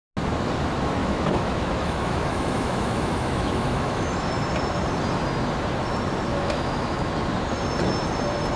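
Steady city street ambience with traffic noise, and two short sharp knocks, one about one and a half seconds in and one near the end.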